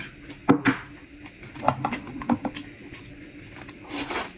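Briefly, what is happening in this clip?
Close-miked eating sounds.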